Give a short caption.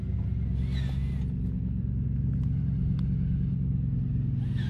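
Radio-controlled Cat construction model running.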